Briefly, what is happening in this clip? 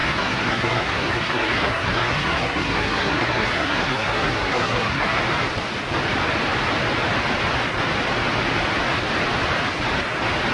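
Steady rushing airflow noise on a Zenith CH 650 B light aircraft in flight, the wind over the outside-mounted camera and the engine blended into one even hiss.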